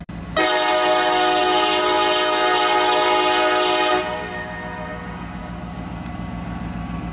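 A loud horn blast, one steady note held for about three and a half seconds, then cut off, followed by a steady low engine rumble.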